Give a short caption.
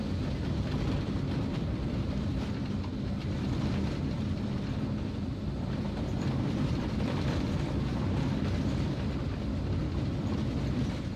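Steady rumble of a vehicle driving on a rough, partly unsealed road, heard from on board: engine and tyre noise, loudest in the low range, with no big changes.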